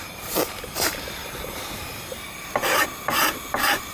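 A carrot being grated on the coarse side of a metal box grater: rasping strokes, about four a second, starting about three seconds in. Two short scrapes come before them, about half a second and a second in.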